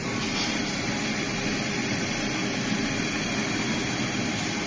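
Steady rushing hum of a restaurant's ventilation, an even whoosh with a faint low drone and no distinct events.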